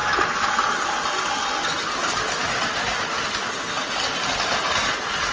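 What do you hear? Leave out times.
Two battery-powered Tomy Plarail toy trains, one the MSE Romance Car, running on plastic track: a steady whir of small motors and gears with wheel clatter.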